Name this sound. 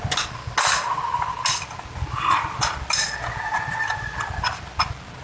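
hand tool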